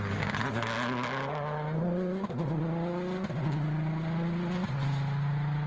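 Mitsubishi Lancer WRC rally car with a turbocharged four-cylinder engine. As it passes at speed, the revs drop with sharp crackles about half a second in, then it accelerates away, climbing through three quick upshifts before holding steady revs as it fades.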